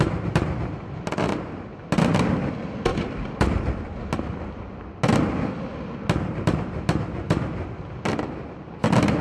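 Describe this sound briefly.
Daytime aerial firework shells bursting in a continuous barrage.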